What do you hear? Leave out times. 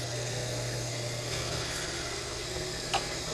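Potter's wheel motor humming steadily while wet clay is centered on the spinning wheel head, with a few faint, soft sounds of the clay under the hands.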